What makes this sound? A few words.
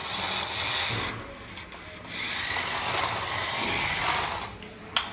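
toy car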